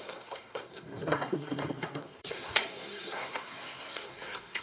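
Water splashing and dripping off a bunch of green beans being rinsed, then a few sharp knife clicks as a potato is cut on a metal work surface.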